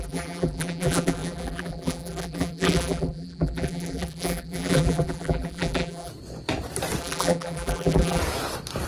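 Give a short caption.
Scissors cutting through packing tape on a cardboard box, with scraping and tearing.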